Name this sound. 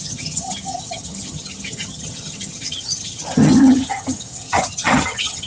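birds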